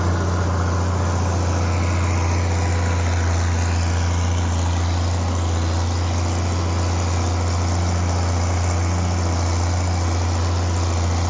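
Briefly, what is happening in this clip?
Case tractor engine pulling a four-bottom plow under load, a steady deep drone.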